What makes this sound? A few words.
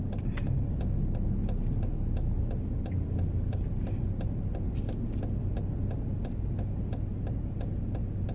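turn signal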